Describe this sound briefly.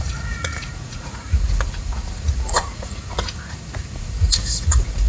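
Soft, scattered taps and clicks of hands striking and brushing against each other and the body while signing in ASL.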